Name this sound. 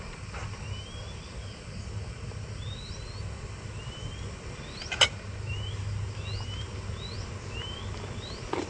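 bird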